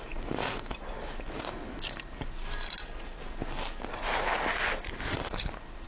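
Close-up biting and crunching of mouthfuls of fluffy shaved ice, a series of separate crunchy bites, with a metal spoon scooping into the mound of ice.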